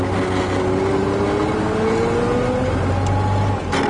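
1920 Locomobile Model 48 under way, its big T-head six-cylinder engine and drivetrain running with a whine that rises slowly in pitch as the car gathers speed. Near the end the engine sound drops away briefly, with a short clatter.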